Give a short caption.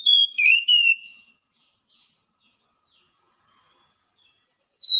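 Oriental magpie-robin (kacer) singing.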